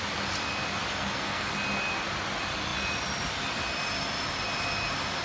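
Steady workshop machinery hum with a low drone, and faint short high-pitched beeps now and then.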